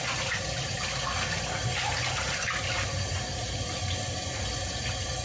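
Kitchen tap running steadily into a stainless steel sink while dishes are washed by hand, with a few brief knocks of a bowl or plate against the sink.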